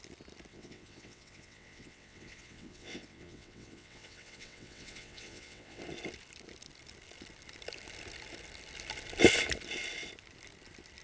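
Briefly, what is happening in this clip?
Snowboard riding through deep powder snow.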